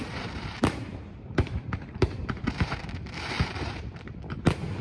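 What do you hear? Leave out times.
Aerial fireworks display: a dense, rapid run of bursting shells, sharp bangs and booms with crackling between them.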